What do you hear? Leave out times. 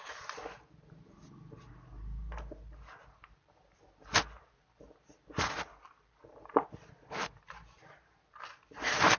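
Hands raking and squeezing dry, gritty sand-and-cement mix in a plastic tub: irregular rustling and crunching of grains and small lumps.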